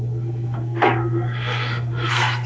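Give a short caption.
Hands handling baseball trading cards: small clicks and rustles of card stock.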